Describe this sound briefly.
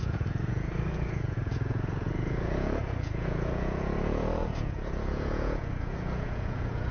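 Bajaj Dominar 400's single-cylinder engine pulling away and accelerating.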